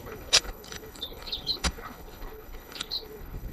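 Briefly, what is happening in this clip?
A hex key turning the screw in a VW Golf Mk5 door handle housing.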